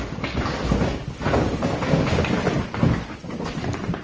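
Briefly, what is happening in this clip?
Australian shepherd scrambling about inside a fabric agility tunnel: the stiff tunnel fabric rustles and crinkles under its paws in quick irregular scrabbles.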